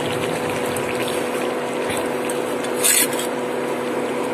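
Jackfruit curry simmering in the pan, a steady bubbling hiss with a faint steady hum under it. A short, sharper noise comes about three seconds in.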